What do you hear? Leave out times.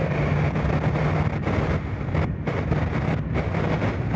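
Motorcycle engine running steadily at cruising speed under heavy wind and road noise.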